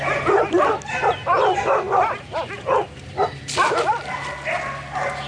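Dogs barking and yelping in rapid, overlapping calls, thinning out after about four seconds, over a steady low hum.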